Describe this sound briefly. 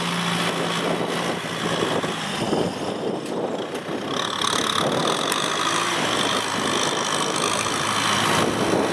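Kubota M6040SU tractor's diesel engine running hard as the tractor churns through deep mud, its note shifting now and then.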